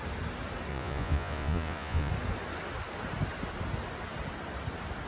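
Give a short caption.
Surf washing up a sandy beach in a steady rush, with wind gusting on the microphone in low rumbles.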